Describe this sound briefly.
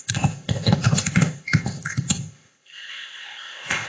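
Typing on a computer keyboard: runs of quick keystroke clicks broken by short pauses.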